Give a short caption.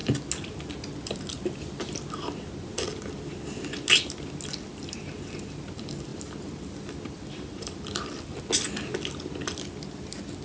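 A person chewing chicken wings and eating the meat off the bone, with lip smacks and scattered sharp mouth clicks.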